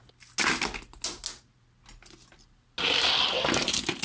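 Small plastic toy trains clattering against each other as a hand scoops a pile of them off a desk, then a longer dense rattling clatter from about two and a half seconds in as they are dropped into a tub of others.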